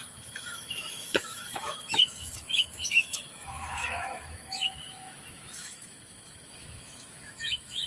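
Wild birds chirping and calling in short, scattered notes, with one sharp click about a second in and a low rumble underneath.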